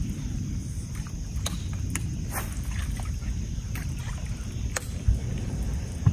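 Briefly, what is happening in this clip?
Steady low rumble on a fishing boat, with scattered sharp clicks and taps from rods and reels as the anglers cast and retrieve crankbaits.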